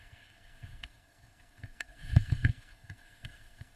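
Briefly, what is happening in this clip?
Skis hissing and scraping over snow through a run of turns, the noise swelling and fading with each turn.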